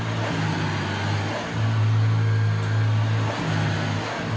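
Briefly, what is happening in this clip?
Hoover Junior U1012 upright vacuum cleaner running: a steady motor hum over the hiss of rushing air. The hum's low tone breaks briefly a few times.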